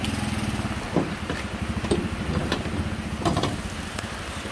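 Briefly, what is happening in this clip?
Small motorcycle engine idling with a fast, even putter.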